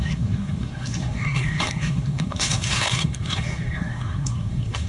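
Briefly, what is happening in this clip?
A fresh banana leaf being cut and torn with a knife: a few short crinkly rips and scattered clicks.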